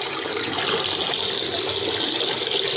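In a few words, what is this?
rushing noise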